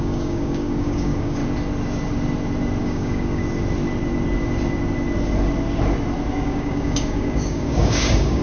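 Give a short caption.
Bangkok BTS Skytrain car standing at a station, its equipment giving a steady hum.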